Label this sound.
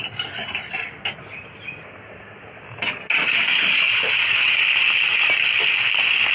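frying oil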